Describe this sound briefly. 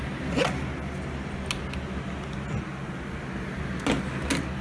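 Handling noise: scattered light clicks and knocks as things are picked up and the phone is moved about.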